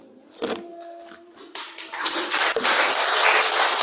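A congregation clapping, starting about one and a half seconds in and keeping up steadily, after a single knock a little under half a second in.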